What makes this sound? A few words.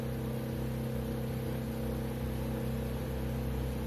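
outboard motor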